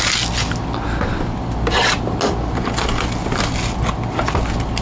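Clear plastic shrink-wrap being pulled off and crinkled by hand as a trading-card box is opened: faint, scattered rustles and crackles, with a sharper click about two seconds in.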